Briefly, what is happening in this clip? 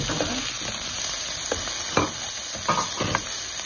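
Sliced onion, garlic and ginger sizzling in hot oil in a frying pan, stirred with a spatula that scrapes and taps against the pan.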